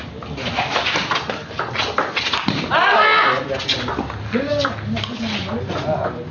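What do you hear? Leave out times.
Table tennis rallies: the ball clicking off the paddles and the table again and again, mixed with people's voices and calls.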